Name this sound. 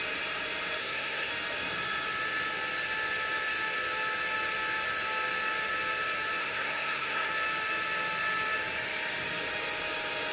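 electric motor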